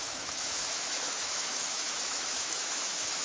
Lugar Diseminados, Alicante, Espagne - Bolulla - Espagne - Font dels Xoros
Bolulla - Espagne
Font dels Xoros
Cascade de Xoros
ZOOM F3 + AKG C 451B
12 July 2022, 17:00